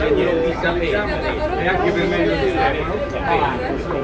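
Several people talking at once: steady, overlapping, indistinct chatter of a gathered group.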